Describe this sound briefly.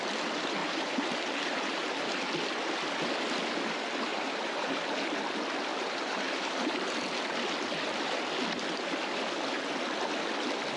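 Fast-flowing river rushing in a steady, even wash: a spate river running high after summer floods.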